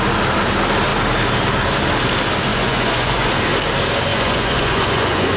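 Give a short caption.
Diesel engines of ALn 663 railcars running as one railcar rolls into the station on the near track and draws close, a steady low engine rumble with mechanical noise.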